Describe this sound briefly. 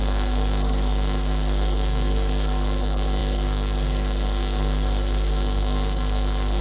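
Steady electrical mains hum, low and unbroken, with fainter steady tones above it.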